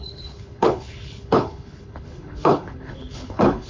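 SS Dreruss willow cricket bat blade being knocked to test its ping: five sharp knocks at uneven gaps of about a second, each with a short ring.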